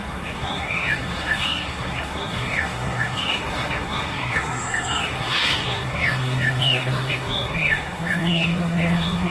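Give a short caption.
Birds calling.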